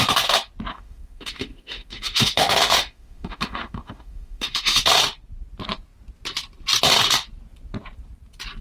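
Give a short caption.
Coins being scraped up off a plastic tub by a Senegal parrot's beak and dropped into a coin bank, clinking and rattling.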